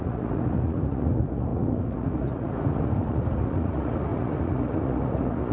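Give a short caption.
Steady road and engine noise inside a moving car's cabin: an even rumble with a low hum.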